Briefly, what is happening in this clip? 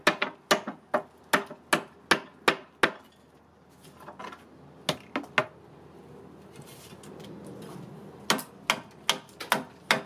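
Nessmuk-pattern knife chopping into a wooden board.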